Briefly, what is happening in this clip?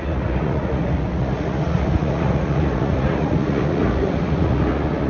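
Surf washing onto a pebble beach, with wind buffeting the microphone in a steady, rumbling noise.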